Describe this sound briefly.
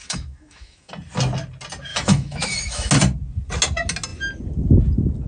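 Iron stove firebox door being swung shut and latched: a run of metal scrapes and clicks.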